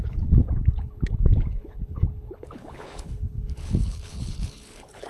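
Wind buffeting the microphone and rustling handling noise, with small knocks and clicks from a fly rod and reel worked by gloved hands while playing a hooked trout. The rumble dies down near the end.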